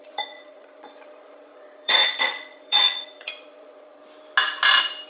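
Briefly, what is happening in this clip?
Metal cutlery clinking and tapping against ceramic and glass bowls while a croqueta is rolled in breadcrumbs with a fork: a run of light, separate clinks.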